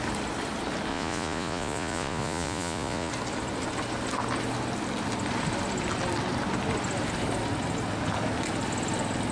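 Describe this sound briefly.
Renault Clio learner car's engine running at low revs as the car creeps through a cone course.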